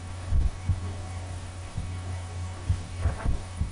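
Steady low mains hum on the recording, with several dull low thumps. The loudest thump comes about half a second in, and a cluster of smaller ones follows near the end.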